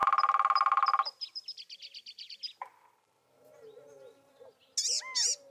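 Ladder-backed woodpecker drumming: one rapid roll of strikes about a second and a half long, trailing off in fainter, slower taps. Near the end, a blue-gray gnatcatcher gives a few short, high, fussy calls.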